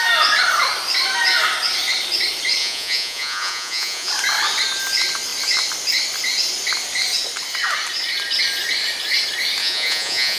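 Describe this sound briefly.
Rainforest birds calling.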